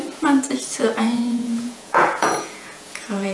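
A sharp metallic clink about two seconds in, from a small metal pastry tool put down on the pastry mat, briefly ringing. Short stretches of a woman's voice come before and after it.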